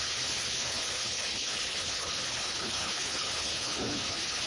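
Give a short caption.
Fire hose nozzle spraying a jet of water: a steady loud hiss over a low rumble.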